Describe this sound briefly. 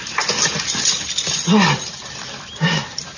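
A dog whining in short whimpers that drop in pitch, about four of them.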